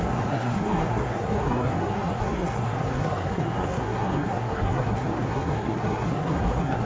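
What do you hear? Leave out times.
Steady road noise of a car driving at highway speed, heard from inside the cabin: the engine and tyres on asphalt.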